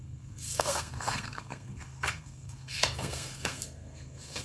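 A large hardcover picture book being handled and its pages turned: irregular paper rustling and sliding, with a few short sharp taps and rubs.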